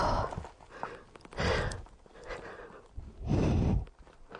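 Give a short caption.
Heavy breathing close to the microphone: about six loud, noisy breaths in and out at an even pace, the panting of someone out of breath.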